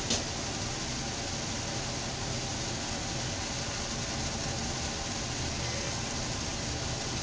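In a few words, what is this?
spoon and saucepan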